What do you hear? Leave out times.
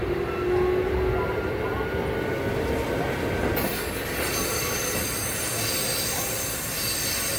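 Kintetsu 7000 series electric train under way.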